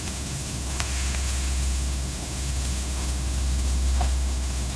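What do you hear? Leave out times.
Curly kale sizzling in a nonstick frying pan as it is stirred and tossed with chopsticks. Many short, light clicks of the chopsticks against the pan sound over a steady hiss.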